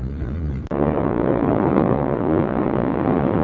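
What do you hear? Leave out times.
Wind noise on a phone's microphone.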